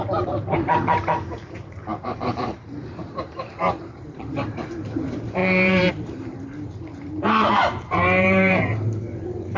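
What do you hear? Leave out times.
Flock of white domestic geese honking.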